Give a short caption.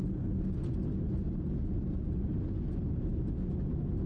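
Cabin noise of an ANA Boeing 787 with Rolls-Royce Trent 1000 engines at takeoff power during the night takeoff run and climb-out. A steady, loud, deep rumble of engines and rushing air heard inside the cabin.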